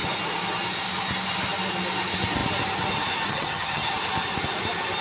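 Large sawmill band saw running steadily while a red meranti beam is fed through it on a roller table: a constant whirring drone with a steady whine.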